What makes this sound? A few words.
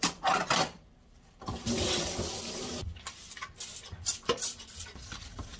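running water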